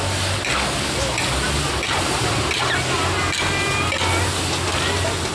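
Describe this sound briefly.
Two metal spatulas scraping and clanking against a large steel wok as long beans and seafood are stir-fried in curry paste, with the food sizzling.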